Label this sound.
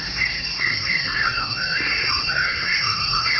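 bird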